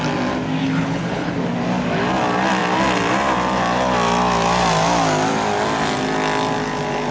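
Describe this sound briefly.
Superstock race car engines running hard on a speedway oval, pitch wavering as the cars race close together.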